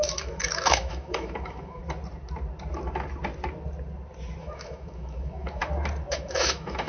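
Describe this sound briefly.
Handling noise of threading adhesive tape into a plastic-bodied ZCUT-2 automatic tape dispenser: tape peeling off its roll in short crackly pulls and plastic parts clicking.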